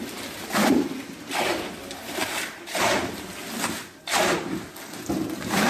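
A steel shovel scraping and scooping wet cement mix off a concrete floor and into buckets, in repeated strokes about every 0.7 seconds.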